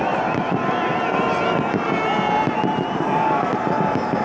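Aerial fireworks bursting: a dense, irregular run of bangs and crackles, with a wavering high whistle-like tone over them for the first few seconds.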